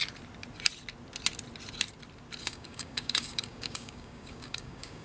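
Telescoping fishing rod being extended by hand, with a series of light, irregular clicks and rattles as its thin sections are pulled out.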